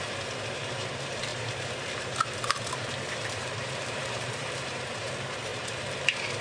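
An egg is cracked and dropped into tomato sauce simmering in a cast-iron pan: two short cracks about two and a half seconds in, over a steady low hum. A single light click near the end.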